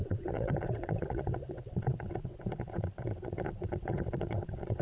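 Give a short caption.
Muffled underwater noise picked up by a GoPro in its waterproof housing: a continuous low rumble of moving water with frequent small clicks and crackles.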